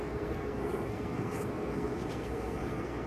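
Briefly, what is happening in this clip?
Steady engine drone of ship machinery carried across the water, an even rumble with a faint constant hum that does not rise or fall.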